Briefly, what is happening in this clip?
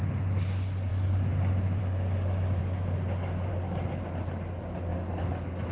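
MBTA diesel commuter rail train passing close by at speed, outbound from Boston.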